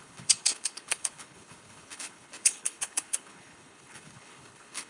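A small puppy letting out short, high-pitched yips, about six in quick succession early on and another quick run of five about three seconds in.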